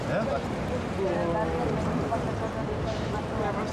Cais da Estiva, Porto, Portugal - Cais da Estiva, Porto, turistas
Turistas no Cais da Estiva, Ribeira, Portugal. Mapa Sonoro do rio Douro. Singing in Ribeira, Porto. Douro River Sound Map
28 August 2011